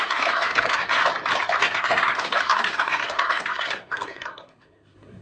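Audience applauding in a small club, loud and then dying away about three and a half seconds in, over a faint steady low hum.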